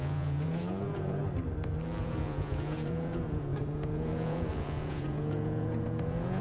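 Polaris 800 two-stroke snowmobile engine running under throttle through deep snow. Its pitch rises and falls several times as the throttle is worked through turns.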